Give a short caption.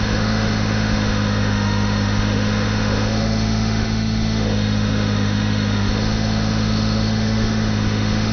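Kubota BX1880 compact tractor's three-cylinder diesel engine running at a steady speed as the tractor drives along, with a steady high whine above it.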